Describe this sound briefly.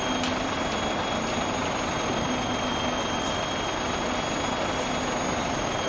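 Steady, loud machinery noise from a concrete mixer truck and a trailer concrete pump running together during a concrete pour.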